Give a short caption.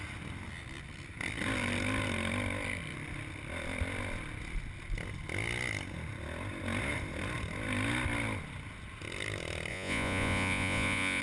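Honda motocross bike engine heard on board, revving up and dropping off again and again as the throttle is worked, with wind and track noise underneath.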